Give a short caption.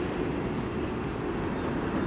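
Freight cars rolling past with a steady rumble of steel wheels on rail.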